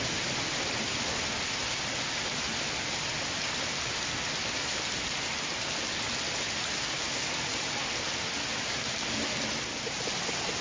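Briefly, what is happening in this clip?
Heavy downpour, a cloudburst, hammering onto flooded paving with a dense, steady hiss and splashing.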